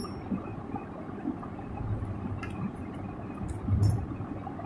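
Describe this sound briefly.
Hands flexing and working a steel-wire-armoured cable at the point where its armour has been scored, giving small scattered clicks and ticks of the wire strands over a steady low hum.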